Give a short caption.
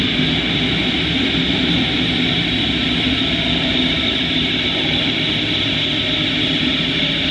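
Electric drive of a battery-powered trackless transfer cart running with a steady mechanical noise.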